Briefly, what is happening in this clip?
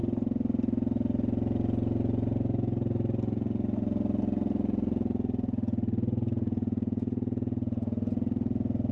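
Yamaha Wolverine side-by-side's engine running steadily at low speed, heard from inside the cab.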